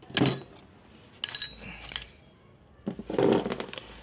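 Steel gearbox parts (shift forks and shift drum) clinking and scraping against each other and the aluminium crankcase as they are fitted by hand. There are single sharp clinks about half a second in and again around one and a half and two seconds, then a short cluster of clatter a little after three seconds.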